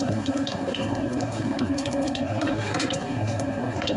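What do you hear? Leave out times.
Hot oil sizzling in a frying pan, with many scattered small pops and clicks over a steady low hum.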